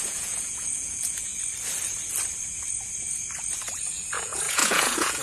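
A steady high-pitched chorus of night insects at a swamp, with a few faint clicks. A louder, rougher noise rises about four and a half seconds in.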